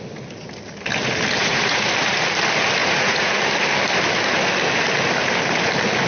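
A large audience clapping: applause breaks out suddenly about half a second in and then holds steady.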